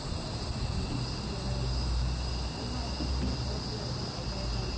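Steady chorus of crickets and other night insects in several high, unbroken pitches, over a low steady rumble.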